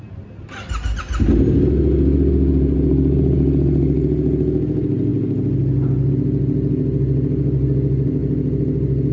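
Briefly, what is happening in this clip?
Yamaha R7's 689 cc parallel-twin engine through an N1 Project full-system exhaust.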